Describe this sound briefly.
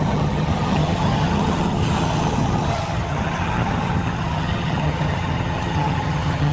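Motor vehicle engine running amid street traffic noise.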